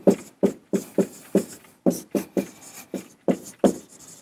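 Dry-erase marker writing on a whiteboard: a quick run of short strokes, about three a second.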